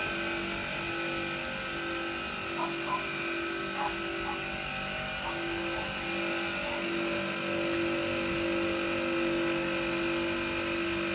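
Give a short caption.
Clarke Shhhh air compressor running: a steady motor-and-pump hum with a slightly pulsing tone, with a few faint clicks.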